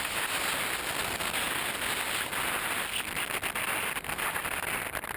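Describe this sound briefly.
Wind rushing over the onboard camera of a radio-controlled model jet in flight.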